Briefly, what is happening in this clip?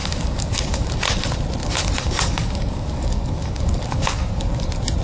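Cigarette packs being handled and rubbed together, their cardboard and cellophane crinkling in irregular sharp crackles over a steady low rumble.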